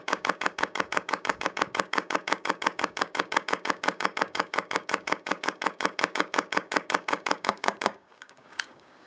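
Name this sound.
clicking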